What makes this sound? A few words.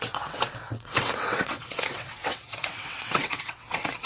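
paper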